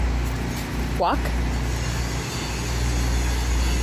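Steady low rumble of downtown traffic noise outdoors, with a woman giving one short spoken command about a second in.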